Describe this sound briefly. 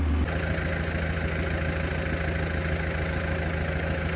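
Telehandler's diesel engine running.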